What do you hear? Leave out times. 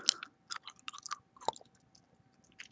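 Close-miked gum chewing: wet smacks and lip clicks from a mouth working a piece of gum, coming in irregular runs.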